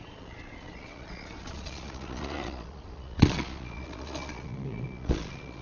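Mountain bike riding over woodland dirt jumps, with two sharp thuds: the louder one about three seconds in and another about two seconds later. Birds sing in the trees throughout.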